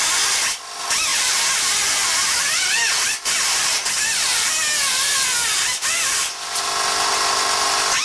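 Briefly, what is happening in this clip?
Small abrasive cut-off wheel cutting the sheet steel of a truck's door pillar and kick panel: a high whine that sags in pitch as the wheel bites into the metal and climbs again as it eases off. It stops for a moment many times between passes.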